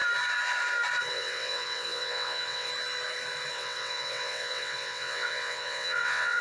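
CNC router spindle running with a steady high whine while its bit cuts the board. The louder cutting noise drops away about a second in and comes back about six seconds in.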